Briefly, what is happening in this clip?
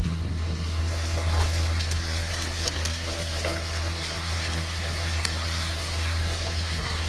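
Boat motor running steadily under way, a constant low hum.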